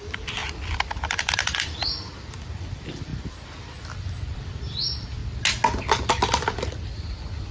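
Blue plastic toy pistol firing a soft foam-tipped dart: a single sharp snap, followed by a light clatter of paper cups being knocked down. A quick burst of rattling clicks comes earlier.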